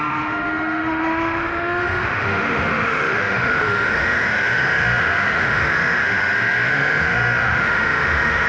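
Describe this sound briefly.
Yamaha R6 inline-four engine on a track lap: the revs fall as the bike slows into a bend, stay low through the corner.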